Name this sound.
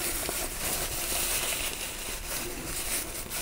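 handling noise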